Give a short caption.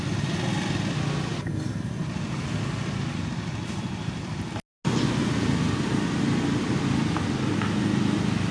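A motor vehicle engine running steadily, a low rumble that shifts slightly in pitch.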